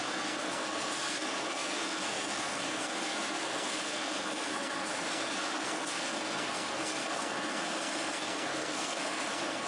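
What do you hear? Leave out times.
Factory machinery running: a steady, loud mechanical din with a constant high whine throughout.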